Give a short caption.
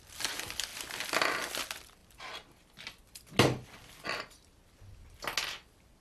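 Plastic packaging bags and bubble wrap crinkling and rustling as they are handled and cleared away, with a few sharp knocks of small items set down on the table.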